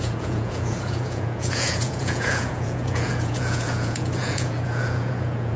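A pug puppy's paws and claws scuffing and pattering faintly on concrete as she runs. A steady low hum runs underneath, and two light clicks come a little past the middle.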